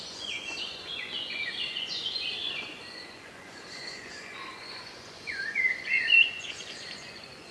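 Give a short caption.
Evening bird chorus at dusk: several songbirds singing at once in overlapping, fast, high-pitched phrases.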